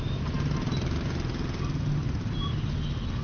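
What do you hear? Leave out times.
Steady low rumble of city road traffic, with a few faint, short, high chirps scattered through it.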